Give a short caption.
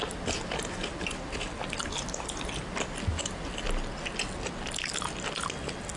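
Close-miked biting and chewing of soft grilled mochi with a charred crust: sticky mouth sounds with many short, irregular clicks and an occasional crunch.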